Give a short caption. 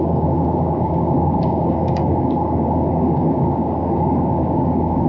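Steady jet airliner cabin noise, a constant low rush from the engines and airflow.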